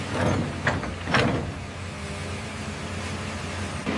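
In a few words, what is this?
hydraulic breaker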